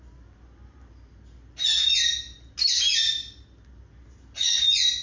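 Monk parakeet giving three loud, harsh squawks, the first two back to back and the third about a second later.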